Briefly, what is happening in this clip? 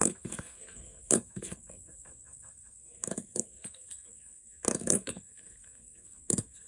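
Plastic squeeze bottle of yellow mustard sputtering as it is squeezed.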